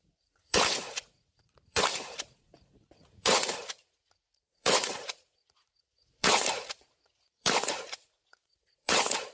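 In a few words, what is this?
shotgun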